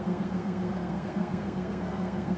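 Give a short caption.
Diesel engine of a standing Thai State Railway passenger train idling with a steady low hum.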